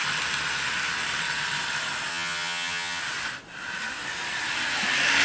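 Motor and gears of an Athearn Blue Box SW1000 HO-scale model switcher whirring as it runs along the track, a run the owner rates only an OK runner. The sound dips out briefly about two-thirds in, then grows louder near the end.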